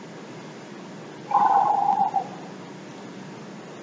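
A weightlifter's short strained grunt during a barbell rep, lasting about a second and starting a little before the middle, over a steady faint hiss.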